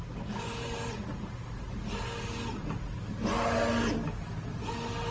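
Prusa i3 MK3S+ 3D printer running its automatic bed-alignment check: its stepper motors whine in five short moves about every second and a half as the head steps from one probe point to the next, over a steady low hum.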